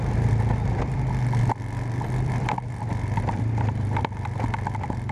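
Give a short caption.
ATV engine running while riding along a gravel trail.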